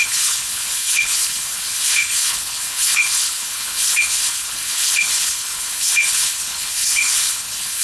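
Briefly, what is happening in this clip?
Wire brushes swept in continuous circles on a coated drum head, a steady swish that swells and eases with each beat as pressure is put on the brushes.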